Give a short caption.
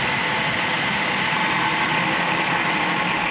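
Corded angle grinder running with an abrasive disc against steel angle iron.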